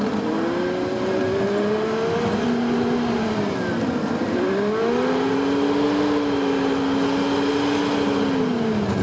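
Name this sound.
car engine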